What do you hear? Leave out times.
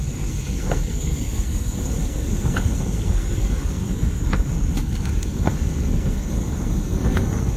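Former Den Haag PCC tram with its trailer car rolling slowly past: a steady low rumble with scattered, irregular sharp clicks and knocks from the running gear on the rails.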